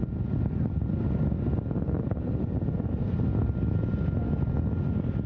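Antares rocket's first-stage engines during ascent at full thrust: a loud, steady, deep rumble.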